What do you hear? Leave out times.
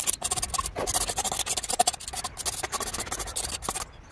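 Repeated scraping and rubbing strokes of a hand tool worked over a surface.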